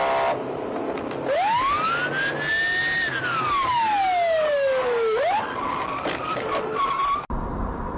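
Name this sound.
siren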